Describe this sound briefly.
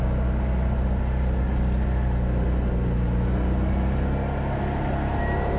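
Arctic Cat TRV 1000 XT quad's V-twin engine running steadily at low speed on a dirt trail, its pitch easing up and down a little with the throttle.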